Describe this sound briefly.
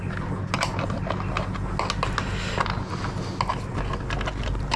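Irregular small clicks and taps of a screwdriver and loose metal screws against a washing machine's plastic door frame as screws are picked out and the trim is pried at, over a steady low hum.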